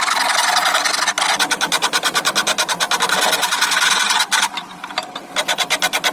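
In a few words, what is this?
wood rasp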